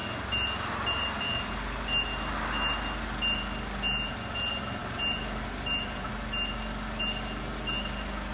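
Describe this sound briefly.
Propane-fuelled Nissan forklift's engine running steadily.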